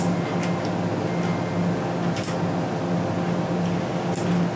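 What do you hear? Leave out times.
Hands unboxing a small cardboard box and handling a plastic flashlight remote pressure-switch cord.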